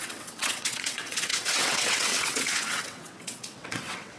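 Plastic snack packaging crinkling and rustling as it is handled and rummaged through, loudest for a second or so about one and a half seconds in, then fading to faint rustles.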